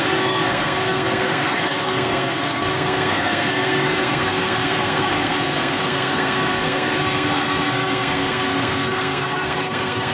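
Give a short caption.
CNC lathe turning a piston dome, the spindle running and the tool cutting steadily with a constant whine and cutting noise.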